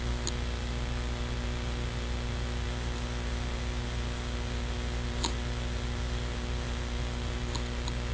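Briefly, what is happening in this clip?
Steady low electrical hum with a handful of faint, scattered clicks.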